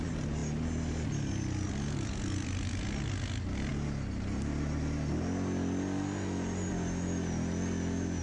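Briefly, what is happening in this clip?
Quad bike (ATV) engine running on and off the throttle, its pitch rising and falling again and again as the rider speeds up and slows on the trail, heard from on board the quad.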